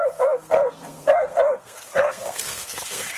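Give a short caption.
Young bay dogs barking at a wild boar held at bay. The barks come in bursts of a few with short gaps.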